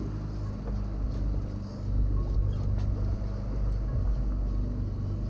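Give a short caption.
Outboard motors of a fishing boat running steadily, a low, even engine hum.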